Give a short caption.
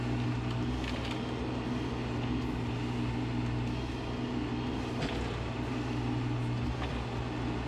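Mahindra eMax 20S sub-compact tractor's three-cylinder diesel engine running steadily under work, with a few faint knocks.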